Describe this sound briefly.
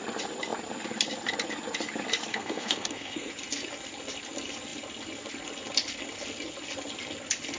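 Water running or splashing steadily.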